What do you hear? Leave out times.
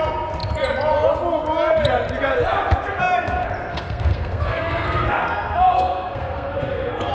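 Players' voices calling and chattering in a large, echoing gym, with a soccer ball being kicked and thudding on the hardwood court again and again.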